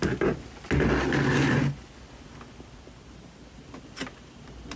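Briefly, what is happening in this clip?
Irregular clicks, snaps and knocks of plastic clips and the metal palmrest frame of a Dell Inspiron N5110 laptop as the top cover is pried loose by hand.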